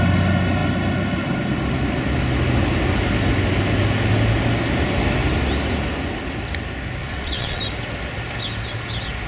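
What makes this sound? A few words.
diesel locomotive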